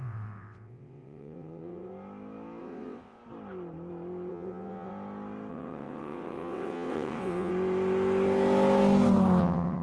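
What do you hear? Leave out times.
A 1999 Nissan Primera's swapped-in SR20VE 2.0-litre four-cylinder with variable valve lift, at full throttle on a quarter-mile run.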